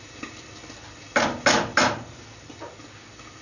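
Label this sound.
spice grinder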